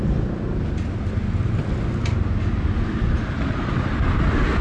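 Street traffic noise under a low wind rumble on the microphone, with a passing car's tyre and engine noise growing louder near the end.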